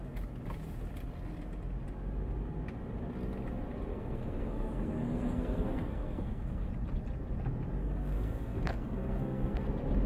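A car driving along a street, with a steady low rumble of engine and road noise and a few faint ticks.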